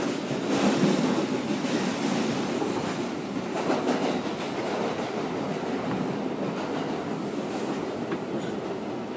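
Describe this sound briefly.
An R142A New York City subway car running along the track, heard from inside the car: a steady, loud rumble of wheels on rail, with occasional sharp clacks.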